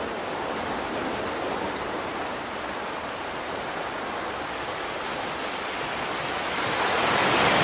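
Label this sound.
air bubbles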